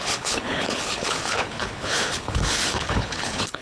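Paper envelopes rustling and crackling as they are handled and folded, with small taps and a soft low bump a little past halfway.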